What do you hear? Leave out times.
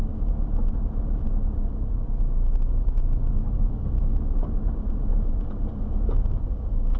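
Four-wheel drive driving slowly along a rough dirt track: engine and drivetrain running with the tyres rumbling, heard from inside the cabin as a steady low rumble.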